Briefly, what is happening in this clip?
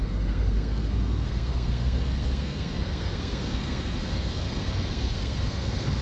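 Steady city street noise: a low rumble of traffic and wind on the microphone, with no distinct events.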